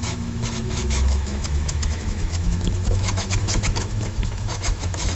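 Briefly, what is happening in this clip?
Handling noise from a handheld camera: many small rubbing, scratchy clicks over a low rumble.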